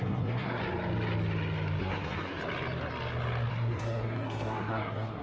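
Propeller-driven warbird with Rolls-Royce Merlin piston engines flying past: a loud, steady low drone whose pitch shifts a few times during the pass.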